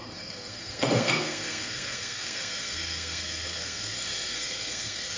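Hot water and steam hissing through the brew group of an Odyssey Argos lever espresso machine as the lever is pulled during a test shot. The hiss builds, a sudden louder gush comes about a second in, and then it settles into a steady hiss.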